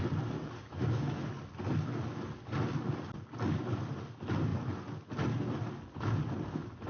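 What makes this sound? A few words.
washing machine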